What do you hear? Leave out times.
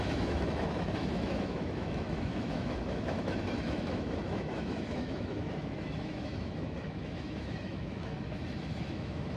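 Freight cars of a manifest train rolling past at close range: the steady rumble and rattle of steel wheels running on the rails.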